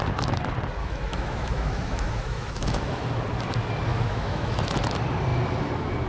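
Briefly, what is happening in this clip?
Road traffic passing close by over a steady low rumble of wind and motion, with scattered sharp clicks and rattles.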